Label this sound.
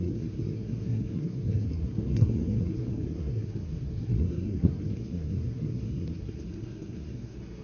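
thunder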